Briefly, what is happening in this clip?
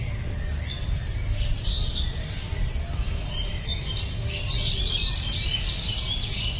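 Outdoor nature ambience.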